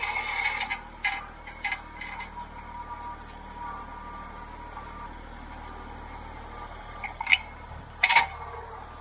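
Kubota L3901 tractor's three-cylinder diesel engine running at a steady low hum while it carries a log in its grapple. Two sharp knocks come near the end.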